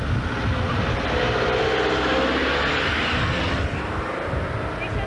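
Wind buffeting the microphone with a gusty low rumble, over the drone of an engine that swells and fades about one and a half seconds in.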